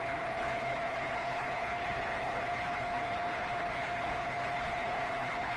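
Quadcopter drone's motors and propellers running steadily, heard loud and close through its own onboard camera: a steady whine over a dense rushing hiss.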